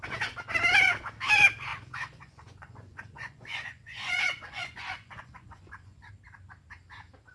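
A chicken calling: two loud calls in the first two seconds and a third about four seconds in, with a run of short, quick clucks in between and after them.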